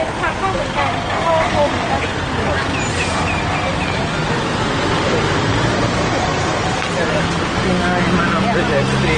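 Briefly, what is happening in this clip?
City street traffic: cars, a pickup and a van passing and running.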